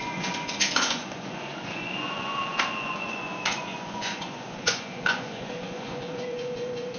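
Scattered sharp clicks and light clinks of hand tools and wire connections being worked at a ceiling light box, over a steady background hiss. A few faint steady tones come and go behind them.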